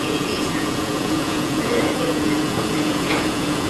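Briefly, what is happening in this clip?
Lidded pot of pork in coconut milk simmering on a portable gas stove, under a steady low hum.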